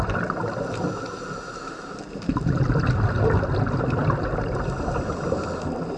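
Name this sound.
underwater bubbles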